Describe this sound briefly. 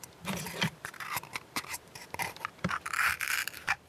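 Hand work with tools and plastic model parts on a modeller's bench: irregular bouts of scraping and rustling, broken by sharp clicks.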